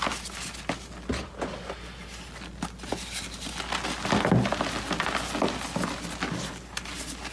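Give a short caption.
Hands crushing and rubbing lumps of gym chalk into a bowl of loose chalk powder: soft, irregular crunching and scraping.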